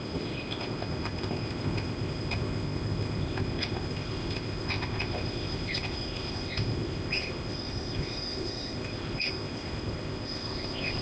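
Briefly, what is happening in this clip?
Jungle babblers calling: scattered short high chirps.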